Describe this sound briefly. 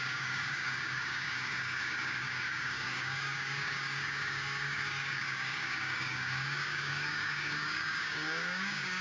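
Polaris Indy Sport 340 snowmobile's two-stroke engine running under way, over a steady hiss. The engine note holds steady.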